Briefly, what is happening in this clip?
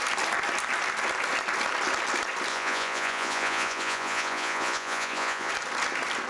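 Audience applauding.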